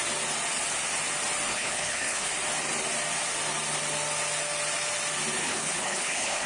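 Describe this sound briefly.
Handheld electric angle grinder running at full speed with a steady high whine as it grinds and finishes the edge of a granite slab. A lower hum comes and goes under the whine.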